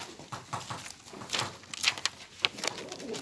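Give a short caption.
Chalk writing on a blackboard: short taps and scratching strokes in quick, irregular succession.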